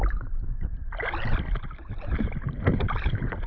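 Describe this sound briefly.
Water splashing and slapping around a small plastic dive float, with knocks from handling it as a speared snapper is put inside, over a steady low rumble.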